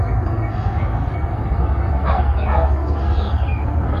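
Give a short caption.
A young beagle giving voice on a rabbit's trail.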